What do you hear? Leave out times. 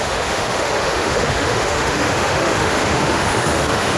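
Black Sea surf: small waves breaking and washing up the shore in a continuous rushing wash that swells and eases.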